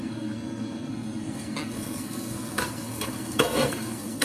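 Pot of pork and vegetable broth boiling on the stove, a steady bubbling hiss. A few light knocks sound over it, the loudest about three and a half seconds in.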